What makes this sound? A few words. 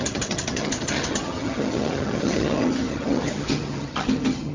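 mechanism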